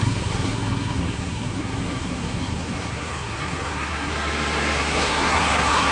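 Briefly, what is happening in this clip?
Road traffic.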